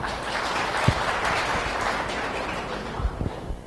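Audience applause, faint, strongest a second or two in and dying away near the end.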